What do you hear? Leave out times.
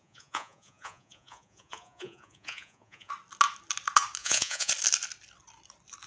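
Crunchy food being bitten and chewed: scattered small crunches.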